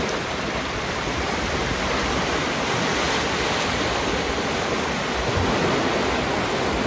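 Sea swell washing and foaming against a rock ledge, a steady rushing of water.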